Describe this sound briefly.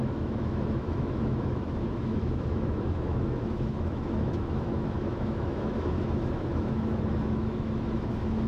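Steady car road noise heard from inside the cabin while driving on a highway: engine and tyre noise with a low hum.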